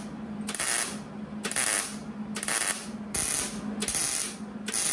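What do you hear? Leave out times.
Wire-feed (MIG) welder laying short tap-and-zap welds on a steel car subframe.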